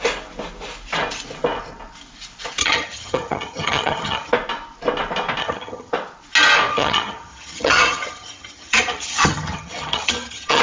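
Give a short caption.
Steel press plates and a Ford Fiesta front steering knuckle clanking and scraping against each other on a shop press bed as they are shifted into line before the old wheel bearing is pressed out.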